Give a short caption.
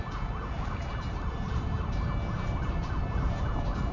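A siren wailing fast.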